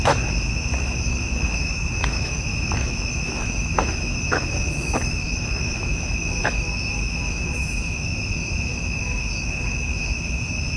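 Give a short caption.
Night insects, crickets, singing in a steady, unbroken high-pitched chorus.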